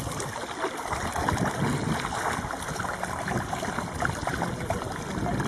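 Kayak paddle strokes splashing and dripping in the water, with water moving along the kayak's hull.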